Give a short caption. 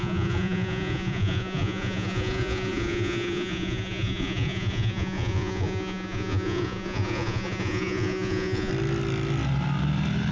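Several small Yamaha pit-bike engines revving at once, their buzzing notes overlapping and rising and falling in pitch as the bikes accelerate and back off around the track.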